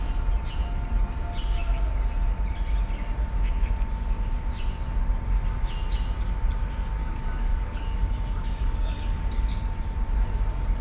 Huangxing Park, Shanghai - in the park
Birdsong, Aircraft flying through, Distant ship whistles, Binaural recording, Zoom H6+ Soundman OKM II ( SoundMap20131122- 2 )